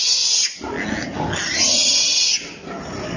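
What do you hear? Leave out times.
Newborn piglet squealing.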